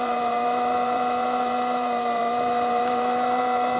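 Steady mechanical whine of a small motor running at constant speed.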